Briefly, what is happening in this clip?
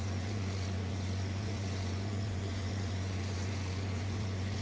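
Gleaner combine harvesters running while harvesting, in several clips cut together: a steady machine drone of engine and threshing gear whose pitch changes at each cut.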